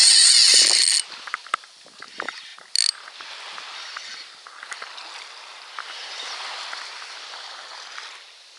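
Saltwater spinning reel's drag buzzing loudly for about a second and a half as a hooked barracuda takes line, with a second brief burst a couple of seconds later. After that comes a quieter steady hiss with light clicks.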